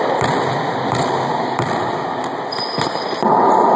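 A wallyball, a soft rubber ball, being hit and bouncing off walls and floor inside an enclosed court: a series of separate sharp smacks, about five in all, with a low murmur of the room between them.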